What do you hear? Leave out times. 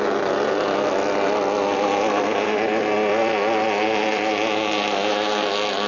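Engines of BT9 two-ring class racing longtail speedboats running at full throttle down the course, a loud, steady engine note that wavers slightly in pitch.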